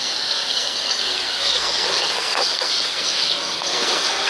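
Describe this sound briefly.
Steady outdoor ambience noise with a few faint clicks.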